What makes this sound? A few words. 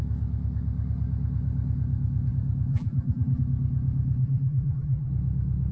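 car engine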